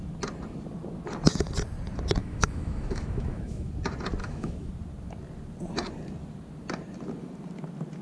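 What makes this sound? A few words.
rivnut tool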